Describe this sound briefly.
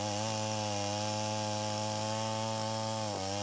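Stihl MS 381 two-stroke chainsaw running at full throttle, ripping lengthwise through a large red meranti log.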